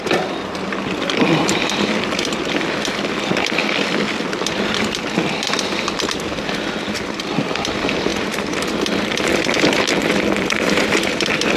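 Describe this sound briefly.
Mountain bike being ridden along a trail: a steady crackling rush of tyres rolling over dirt and gravel, with many scattered clicks and rattles from the bike.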